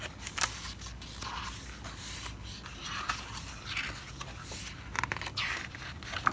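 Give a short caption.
Pages of an album photo book being turned and pressed flat by hand: a run of short paper swishes and scrapes with a few light taps.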